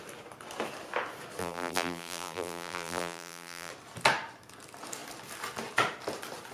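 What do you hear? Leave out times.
Cardboard retail box being handled: irregular taps, knocks and scrapes as it is turned over and pressed on.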